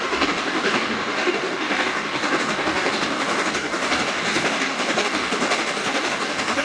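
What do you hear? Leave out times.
Steam locomotive 60103 Flying Scotsman, a three-cylinder LNER A3 Pacific, working a train towards the listener.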